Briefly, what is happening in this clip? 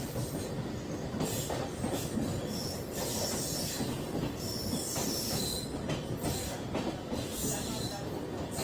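Train wheels running on the rails: a steady low rumble with clattering and high wheel squeal that comes and goes.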